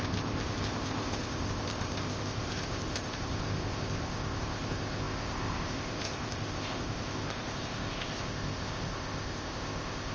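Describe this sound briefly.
Steady low rumble of street ambience with traffic.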